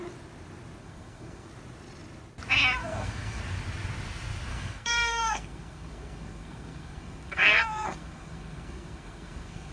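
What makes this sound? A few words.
cat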